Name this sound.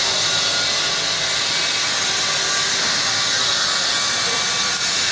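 hiss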